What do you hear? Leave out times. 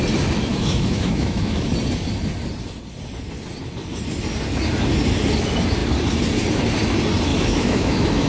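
Freight train's boxcars and tank cars rolling past close by: a steady, loud rumble and rattle of steel wheels on the rails, clicking over the rail joints.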